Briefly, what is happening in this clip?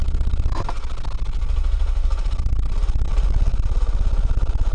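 Homemade mini buggy's small engine running while driven over rough ground, the tube frame knocking and rattling over bumps.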